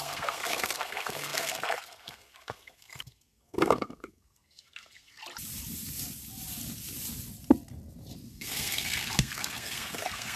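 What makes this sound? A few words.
water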